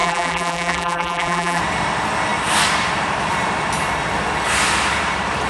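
CSX freight train rolling past on the rails: steady wheel and rail noise, with two brief hissing surges about two and a half and four and a half seconds in.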